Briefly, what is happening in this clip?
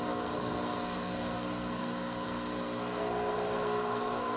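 Breville Barista Touch Impress espresso machine's pump running as it extracts a double shot of espresso.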